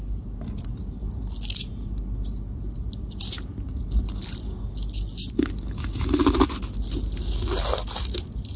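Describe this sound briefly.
Close-miked crunching and chewing of cheese-coated puffed corn snacks: many crisp, irregular crackles bite after bite, with short pauses between mouthfuls.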